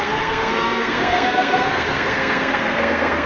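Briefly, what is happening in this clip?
A passenger train at a station two tracks away.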